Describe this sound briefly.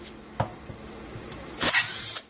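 Cordless drill running in four short bursts as it drives screws out of a sheet-metal shroud, with a steady machine hum underneath.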